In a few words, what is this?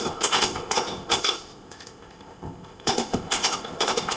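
bolt cutters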